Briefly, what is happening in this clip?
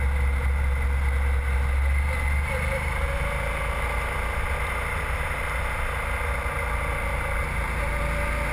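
Sport motorcycle's engine running at speed on a race track, heard from a camera low on the fairing with wind rushing past. The pitch shifts gently with the throttle.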